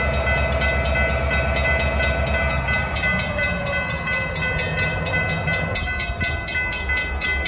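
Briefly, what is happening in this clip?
Norfolk Southern diesel-electric freight locomotive's engine running with a steady, rhythmic drone as the train starts to creep forward.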